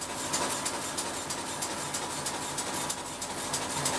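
Miniature Corpet-Louvet 0-3-0 tank locomotive running on compressed air with its wheels free on a stand: a fast run of exhaust beats over a steady hiss of air.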